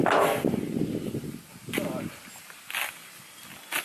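Indistinct talking between people, with one louder call about a third of a second in, then fading to a few brief sounds.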